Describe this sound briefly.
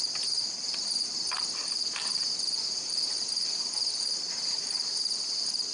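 Steady chorus of insects trilling high-pitched with a fast, even pulse in the surrounding woods. Scattered faint clicks ride over it.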